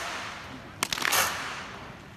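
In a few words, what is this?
clapping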